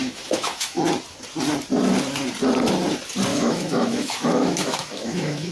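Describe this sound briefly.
Puppies play-growling in many short, irregular bursts while tugging at a rope toy.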